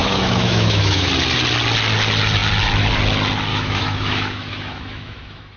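Propeller airplane flyby: the engine's pitch drops as it passes, then it runs on steadily and fades away near the end.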